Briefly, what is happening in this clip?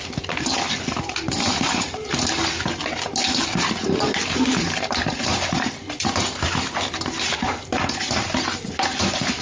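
Raw mutton pieces and potato chunks being mixed by hand with salt and spices in a stainless steel bowl.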